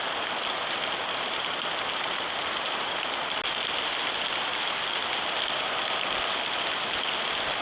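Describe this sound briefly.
Steady outdoor hiss picked up by a trail camera's microphone.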